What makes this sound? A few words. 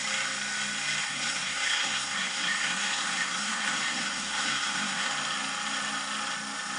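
wood lathe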